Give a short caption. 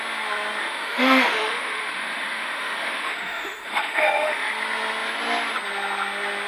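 VW Golf Mk2 Group H rally car's four-cylinder engine pulling hard at high revs inside the cabin on a gravel stage. The pitch holds fairly steady.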